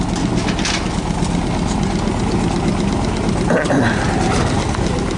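Inboard diesel engine of a Westerly Centaur sailing yacht idling steadily while the boat is held alongside. A short, louder call-like sound cuts in about three and a half seconds in.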